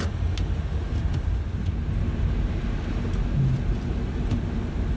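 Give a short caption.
Car cabin noise while driving on snowy, slushy roads.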